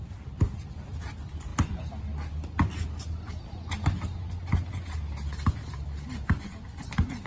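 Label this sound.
basketball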